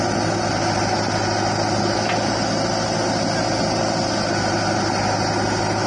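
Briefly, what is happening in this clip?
Steady diesel engine running, from a JCB 3DX backhoe loader and a tractor standing side by side.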